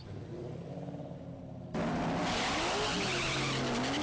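High-powered V8 drag cars: a lower engine rumble for about two seconds, then an abrupt jump to a loud V8 revving up and down with tyre squeal.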